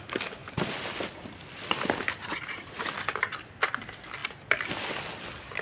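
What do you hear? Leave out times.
Black plastic garbage bags rustling and crinkling as hands rummage through them.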